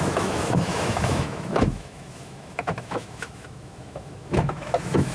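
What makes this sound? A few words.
car door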